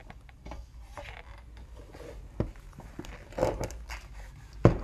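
Leather-gloved hands handling a smartphone and its hard packaging: light rubbing, rustling and small clicks, with a louder knock near the end.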